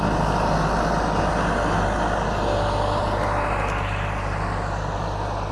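Kubota L4708 tractor's 47-horsepower diesel engine running steadily under load while pulling a disc plough through dry soil, easing off a little in loudness over the last few seconds as it moves away.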